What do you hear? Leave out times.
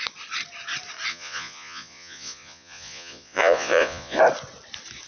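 A dog barking during play.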